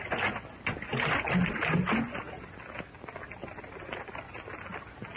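Horses' hooves shifting and stamping on rocky ground: irregular clicks and knocks, louder in the first half and fainter after.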